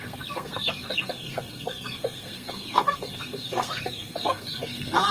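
Chicks peeping all through, a rapid run of short falling chirps, with hens clucking among them.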